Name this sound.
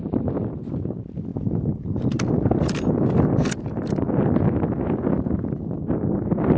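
rifle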